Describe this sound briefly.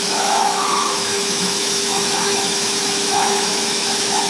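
CNC machining centre milling a curved metal surface through a Nikken Pibomulti speed-increaser head.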